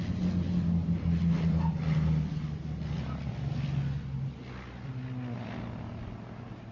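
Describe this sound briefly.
The twin piston engines of a Piper PA-23-250 Aztec droning as it comes in to land.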